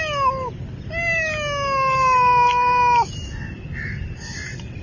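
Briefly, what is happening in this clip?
Domestic cat meowing repeatedly, about seven meows: short ones mixed with long drawn-out calls whose pitch falls away.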